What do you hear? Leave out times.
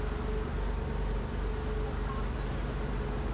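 Boat engine running steadily at an even speed: a loud constant drone with a steady hum.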